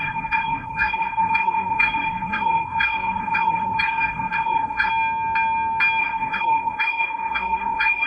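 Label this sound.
crossing bell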